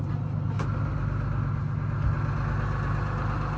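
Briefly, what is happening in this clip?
A boat's diesel engine idling with a steady low hum.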